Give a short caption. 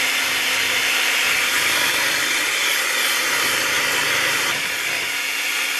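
Hamilton Beach electric hand mixer running steadily, its twin beaters whisking a thin egg, milk and flour batter in a bowl.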